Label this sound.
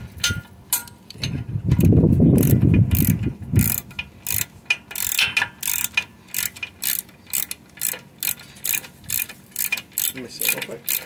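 ratchet wrench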